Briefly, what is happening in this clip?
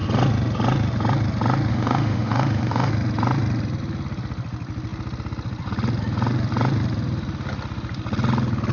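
125 cc four-stroke ATV engine cold-started with the choke pulled.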